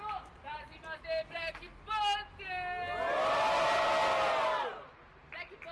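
Crowd of young spectators shouting and whooping in answer to a call for noise for a rap battle MC. About two and a half seconds in, the separate shouts swell into one loud, sustained collective yell that lasts nearly two seconds and then drops off.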